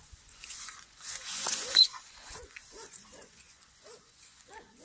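A dog giving short, faint barks, one every half second or so. A rustle builds to one sharp, loud click about two seconds in.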